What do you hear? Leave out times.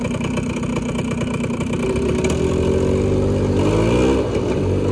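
Motorcycle engine running while riding in traffic: a steady engine note under a rough rushing noise.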